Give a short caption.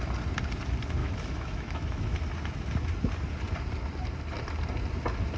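Large wooden barn fire burning fully involved: a steady rushing noise with a deep low rumble and frequent sharp crackles and pops.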